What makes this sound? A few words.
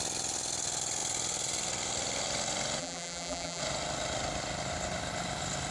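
mini bike engine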